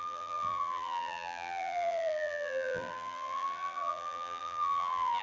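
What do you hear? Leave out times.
A wailing siren.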